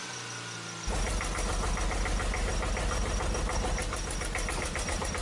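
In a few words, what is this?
tractor engine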